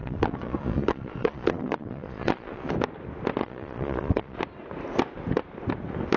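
Fireworks display: an irregular, rapid series of bangs from aerial shells bursting, about three or four a second.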